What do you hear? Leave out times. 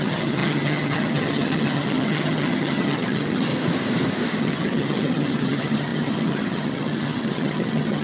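Freight train of tank cars rolling past, with steady wheel-on-rail noise throughout.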